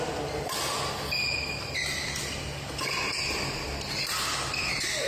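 Badminton rally: sharp racket strikes on the shuttlecock about once a second, with short high squeaks of shoes on the court mat between them, over the hum of a large hall.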